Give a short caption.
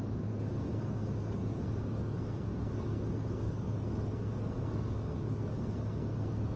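Steady cabin noise of a CRJ-700 jet in flight: a constant low drone from its rear-mounted turbofan engines over an even rush of airflow, unchanging throughout.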